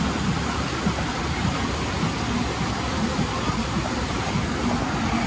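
River water rushing steadily.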